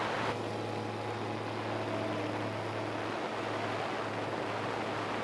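Zenith CH 701 light aircraft's engine and propeller running steadily, a low even hum. At first it is half covered by loud wind rush on a camera mounted outside on the wing strut, which gives way less than half a second in to the engine heard more plainly from a camera at the cowl.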